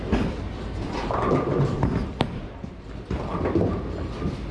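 Bowling alley sounds: bowling balls thudding onto the lanes and rolling with a low rumble, with scattered knocks and a sharp crack about two seconds in.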